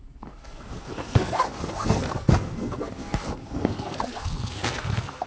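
Small hunting boat being rowed or paddled through water: a run of splashes, with knocks of the oar against the boat, starting about half a second in.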